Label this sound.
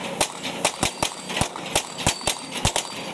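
gunfire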